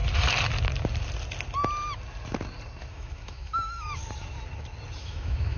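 Young macaque giving two short, clear coo calls about two seconds apart, each a brief steady whistle-like note. A short rustle comes just before the first call.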